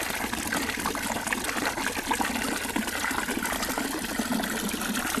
Capuchos Sintra, Lisbon, water fountain
Capuchos Convent, water fountain, forest, Sintra
Sintra, Portugal